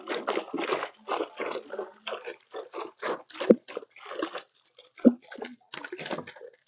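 Water splashing and streaming off a hoop-net shrimp trap (lú) as it is hauled hand over hand out of the pond, in short irregular splashes with brief gaps between them. Two dull knocks stand out, about a third and two thirds of the way through.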